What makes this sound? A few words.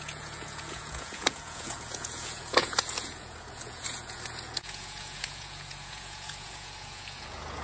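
tractor engine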